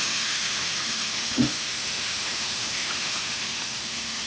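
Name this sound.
frying fish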